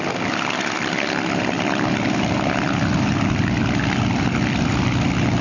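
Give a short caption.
Merlin V12 piston engines of taxiing warbirds, a P-51 Mustang and a Spitfire, running at taxi power. A steady, deep engine drone with propeller noise, with no break.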